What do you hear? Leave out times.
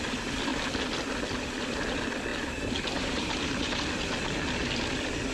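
Mountain bike running fast down a dirt singletrack: steady wind noise and knobby tyre rumble on the handlebar camera's microphone, with small rattles and clicks from the bike over bumps.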